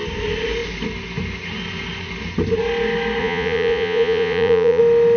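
Nakamura-Tome WT-300 CNC turn-mill machine drilling a crankshaft under coolant spray: a hiss of coolant with a steady spindle whine. A click about two and a half seconds in starts a higher, steady whine, which gets louder about four and a half seconds in.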